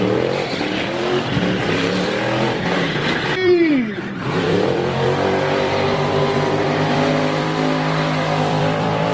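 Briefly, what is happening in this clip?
Car engine revving hard during a burnout, holding high revs and dipping and climbing again over and over, with tyres screeching as the car spins donuts.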